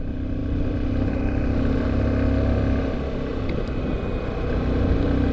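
Motorcycle engine running steadily at cruising speed, with a low rush of wind over the microphone.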